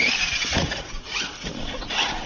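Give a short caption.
Losi LMT Grave Digger 1/10 RC monster truck running on a 3S LiPo: its electric motor and drivetrain whine, rising in pitch several times with bursts of throttle.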